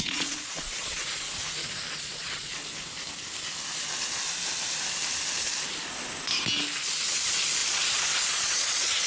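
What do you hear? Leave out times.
Water jet from a pistol-grip hose nozzle hissing steadily as it washes concrete residue off the mixer's steel auger screw.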